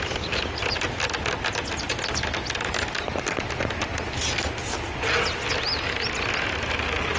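Fingertips and nails scratching a trampoline's mesh safety net: a quick, dense run of dry scratches and clicks that thins out after about four and a half seconds. A few faint bird chirps follow.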